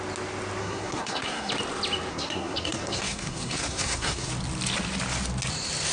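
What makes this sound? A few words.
outdoor ambience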